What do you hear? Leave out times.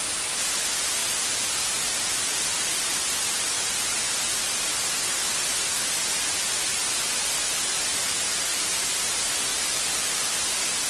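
Loud, steady static hiss, even and unchanging, heavier in the treble than the bass, with no engine note or other distinct sound in it.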